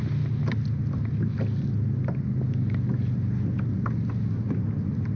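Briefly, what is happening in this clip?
Steady low motor hum.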